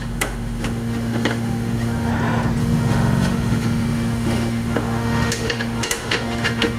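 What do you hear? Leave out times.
Irregular clicks and knocks of headlight-assembly parts and small screws being handled and fitted, over a steady low mechanical hum.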